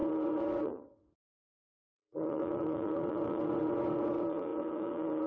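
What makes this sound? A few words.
ship whistle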